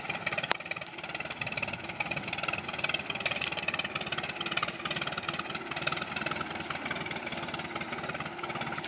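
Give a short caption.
Farmall F-20 tractor's four-cylinder engine running steadily, a fast even chugging of firing pulses.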